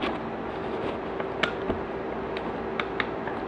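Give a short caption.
A few faint, light clicks and taps of handling, scattered over a steady low hum.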